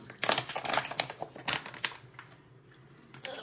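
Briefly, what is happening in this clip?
Filtered water streaming from a Sawyer Squeeze water filter into a stainless steel sink as its soft plastic bottle is squeezed hard.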